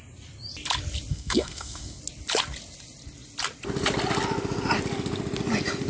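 A few sharp plops at the water surface, then from about four seconds in a small engine running steadily nearby, with splashing from a hooked fish thrashing at the surface.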